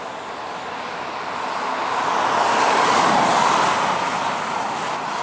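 Road traffic: a passing vehicle's tyre noise swells to a peak about halfway through, then fades.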